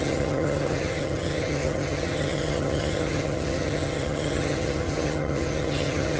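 A small airbrush compressor running with a steady hum, under the hiss of airbrushes spraying a white base coat onto crankbait lures.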